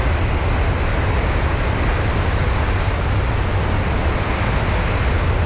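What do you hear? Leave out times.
Steady, low rush of wind buffeting an action camera mounted on the outside of a single-engine light aircraft in flight.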